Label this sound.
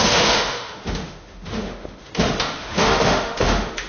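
sheet metal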